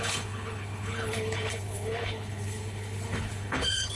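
A housefly buzzing, its pitch wavering as it flies about, over a steady low electrical hum. Near the end comes a sharp click and a brief ringing tone.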